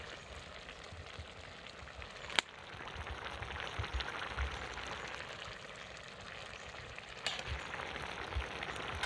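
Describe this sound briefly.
Chopped bottle gourd cooking over high heat in its own released water in a large aluminium pot, a steady sizzle.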